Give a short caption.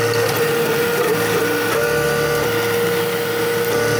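Ultimaker 3D printer running: its stepper motors whine in tones that switch on and off and jump between a few pitches as the print head moves, over a steady hum.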